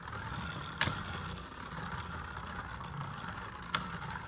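Two Beyblade Burst spinning tops, Spryzen and Valtriac, whirring steadily as they spin on the floor of a plastic stadium. Two sharp clacks of impact come about a second in and about four seconds in, as the tops make contact.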